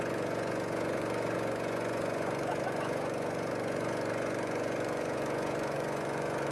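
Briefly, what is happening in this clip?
Engine of a small wooden passenger boat running steadily while the boat is under way, heard from aboard, a constant even drone.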